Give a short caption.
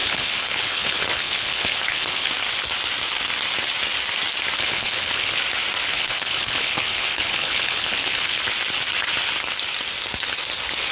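An egg frying in a pan: a steady, high sizzle with many sharp little crackles and pops.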